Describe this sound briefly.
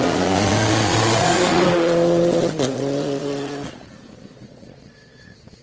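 Ford Fiesta Rally4 rally car's turbocharged three-cylinder engine accelerating hard past the roadside, its pitch climbing.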